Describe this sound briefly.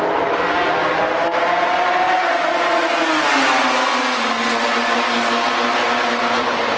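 MotoGP racing motorcycle engines running at high revs, loud and continuous.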